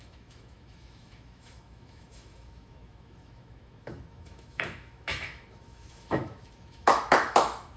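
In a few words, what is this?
pool balls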